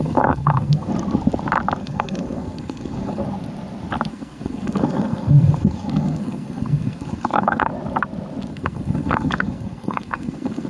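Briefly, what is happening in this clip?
Underwater recording: a continuous muffled rumble of water, with irregular sharp clicks and knocks scattered through it.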